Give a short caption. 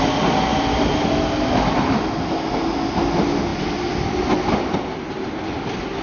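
Enshu Railway electric train pulling away.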